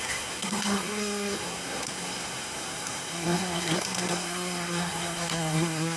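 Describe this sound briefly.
A flying insect buzzing close by in two spells, a short one and a longer one, its pitch wavering as it moves about. Scattered light clicks and taps come from a machete working on a thin green stick.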